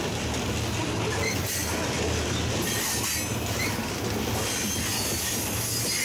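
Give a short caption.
Freight train of covered hopper cars rolling past close by: a steady, loud rumble and clatter of wheels on the rails, with a high wheel squeal that comes and goes.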